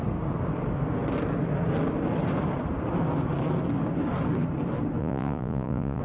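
Lockheed Martin F-22 Raptor's twin Pratt & Whitney F119 turbofans as heard from the ground during a low maneuvering pass: loud, steady jet noise with a few short crackles in the middle.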